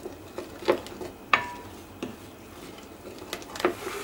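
Wooden spoon stirring thin strawberry purée in a glass bowl, a soft wet swishing broken by a few light knocks of the spoon against the glass. One knock, about one and a half seconds in, rings briefly.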